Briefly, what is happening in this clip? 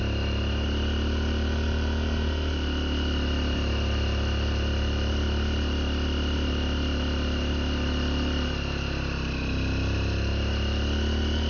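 Honda XR150L's single-cylinder four-stroke engine running while riding.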